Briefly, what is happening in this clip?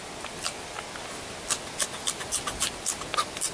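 Scissors snipping through green onion stalks.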